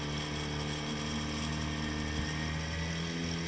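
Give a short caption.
1954 Johnson Seahorse 10 hp two-stroke twin outboard running under way in forward gear.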